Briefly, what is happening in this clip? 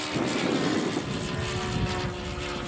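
OS FS40 four-stroke glow engine of a radio-controlled model airplane running in flight, its pitch slowly rising and falling as the plane moves about the sky, with irregular bursts of noise over it.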